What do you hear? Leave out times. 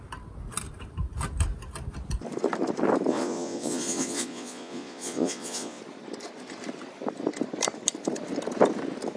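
Scattered light clicks and taps of stainless-steel stove parts handled with gloved hands as a glass door frame is fitted onto the stove body.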